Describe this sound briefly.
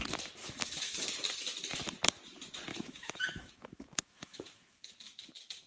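Bedding rustling and a phone being knocked about as it is handled.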